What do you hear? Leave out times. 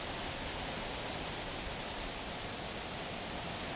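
Heavy rain from a hurricane's outer band pouring down steadily, a dense, even hiss with no let-up.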